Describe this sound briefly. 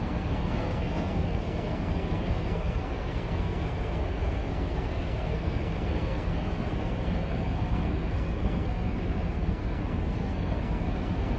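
Scania R tractor unit's diesel engine idling steadily.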